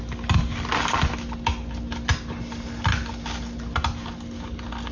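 Kitchen shears snipping through a flounder's rib bones along the spine, a series of irregular sharp clicks about every half second.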